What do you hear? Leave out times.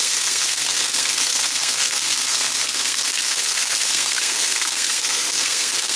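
Small waterfall, a thin stream of water falling onto wet rocks and pebbles, splashing steadily with a close, hissy patter.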